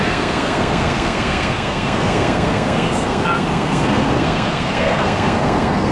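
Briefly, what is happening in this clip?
Steady noise of beach surf mixed with wind buffeting the microphone.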